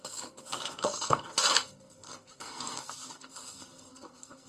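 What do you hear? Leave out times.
Hands rubbing and wiping across a sand-covered art board.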